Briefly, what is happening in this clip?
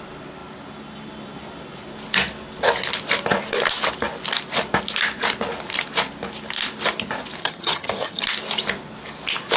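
Hands working sticky clear slime mixed with eyeshadow, making wet pops and clicks.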